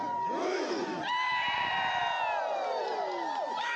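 A crowd of men shouting and whooping together. Many voices hold long, high cries, each falling away at its end, and a fresh wave of cries starts just before the end.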